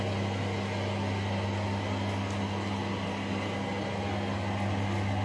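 Steady low mechanical hum with a faint even hiss behind it.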